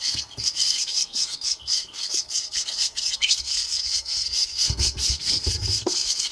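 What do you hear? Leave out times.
Starling nestlings begging to be fed.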